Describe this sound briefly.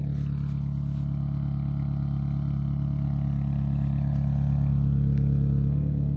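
2019 Toyota Corolla SE's four-cylinder engine running with its muffler deleted, the exhaust loud and held at steady raised revs.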